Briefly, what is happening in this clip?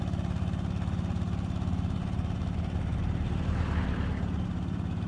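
Two-wheel hand tractor's single-cylinder engine running steadily under load as it drives steel cage mud wheels through a flooded rice paddy.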